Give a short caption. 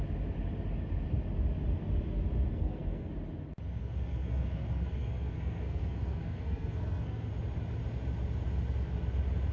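Semi-truck diesel engines running low and steady.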